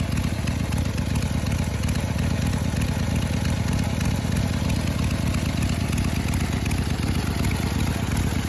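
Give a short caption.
1979 Harley-Davidson Ironhead Sportster 1000cc V-twin idling steadily and loudly, running on a newly fitted S&S-style copy carburetor.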